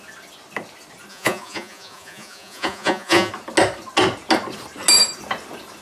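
Steel bench vise being worked to press ball bearings into a 3D-printed plastic block: sharp clicks and knocks, a few at first, then a quick run of louder ones about three seconds in. The loudest, near the end, is a metallic clink with a short ring.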